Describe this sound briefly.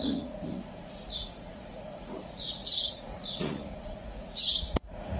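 Birds chirping: many short, high chirps in quick succession throughout, over a steady low hum.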